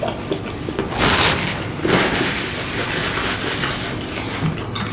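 Close-up eating sounds: soft chewing and mouth clicks, and a paper napkin rustling against the mouth, with a short, louder rustle about a second in.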